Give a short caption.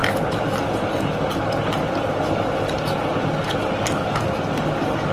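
Biting and chewing a hard-frozen chocolate-coated ice cream bar: scattered short crunches and mouth clicks.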